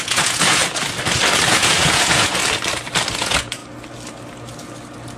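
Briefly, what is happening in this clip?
Four bursts of crinkling and crackling as crisp pork cracklings and their packaging are handled.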